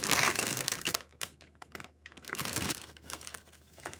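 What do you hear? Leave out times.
Plastic packaging crinkling and tearing in irregular bursts as food is handled.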